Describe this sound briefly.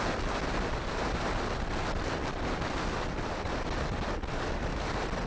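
Loud, steady wind rush buffeting the microphone of a motor scooter under way in traffic, with the scooter's engine drone mixed in underneath.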